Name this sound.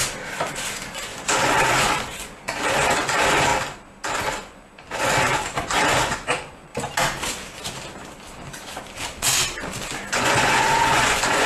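sewing machine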